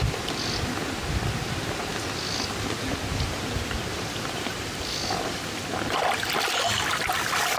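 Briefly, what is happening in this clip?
Water trickling and pouring as a woven basket is dipped into and lifted out of a shallow stream.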